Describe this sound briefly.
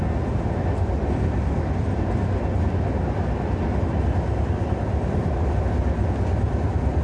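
Running noise heard from inside an LHB passenger coach as the train accelerates through about 90 to 96 km/h: a loud, steady, heavy low rumble of wheels and bogies on the track.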